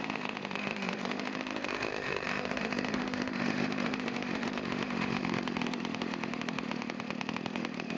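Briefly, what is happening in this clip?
Small combustion engine of an RC model airplane running with a loud, buzzing note, its pitch dipping and rising again as the throttle is worked.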